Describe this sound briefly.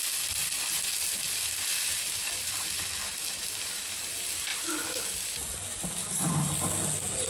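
Brinjal omelette batter sizzling loudly as it is poured into hot oil in a frying pan, settling into a quieter, steady frying hiss.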